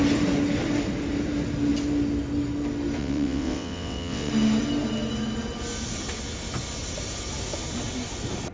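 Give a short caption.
A Metra bilevel commuter train rumbles into the station and rolls past, slowing, with wheels squealing on the rails.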